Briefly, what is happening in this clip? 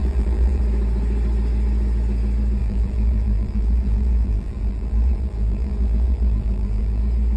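Plymouth Trail Duster's engine idling steadily, a deep, even rumble.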